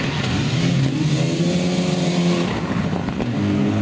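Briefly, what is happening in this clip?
Rally car engines driven hard, their pitch sweeping up and down again and again through revs, gear changes and lifts: mostly a Mitsubishi Lancer Evolution X.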